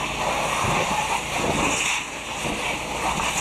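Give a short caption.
Fire hose spraying a water stream onto a burning car: a loud, steady rush of water hitting the flames and bodywork, with a low steady hum underneath.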